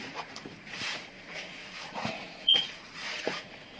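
Hands kneading a soft sweet potato dough in a plastic bowl, with quiet, irregular squishing and rustling. About two-thirds of the way in there is one brief high squeak.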